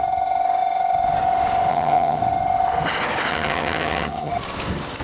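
Japanese level-crossing warning bell, sped up tenfold so its strikes run together into one steady high tone. About halfway in it stops as the rush of a passing train rises and fades, and the crossing clears.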